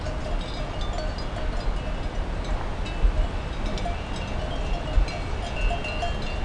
Zakopane, Pod Reglami touristic trail - sheep bells
a flock of sheep grazing, playing their bells, shepherd calling to them, tourists passing by
16 September 2011, ~13:00